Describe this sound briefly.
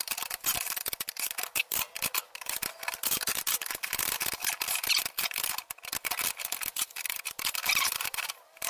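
Rapid, dense clicking and clattering of a laser-cutter bed's rails and comb slats being handled and set into the frame on a wooden desktop. The playback is sped up. The clatter pauses briefly a few times.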